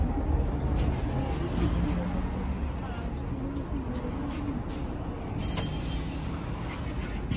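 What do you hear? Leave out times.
Inside a moving city bus.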